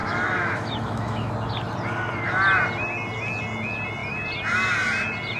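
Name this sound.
crow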